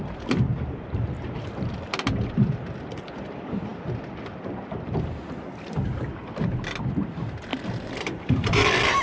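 Water slapping irregularly against a small boat's fibreglass hull, with wind noise and scattered light knocks, and a louder rushing hiss in the last second.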